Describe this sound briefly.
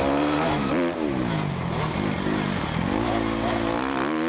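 Motocross bike engine revving up and dropping back again and again as the throttle is opened and shut through the gears, heard close up from a helmet-mounted camera.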